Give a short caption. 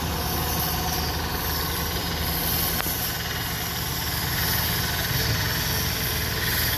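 Fendt tractor's diesel engine running steadily while it works its front-loader bale grab.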